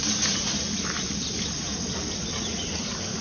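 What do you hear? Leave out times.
Outdoor ambience: a steady hiss.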